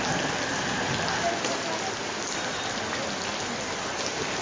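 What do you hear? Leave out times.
A steady, even hiss, like rain falling.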